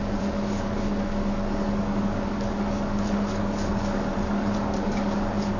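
A basting brush dabbing and spreading barbecue sauce over racks of ribs on a baking tray, making soft, quick clicks, over a steady mechanical hum.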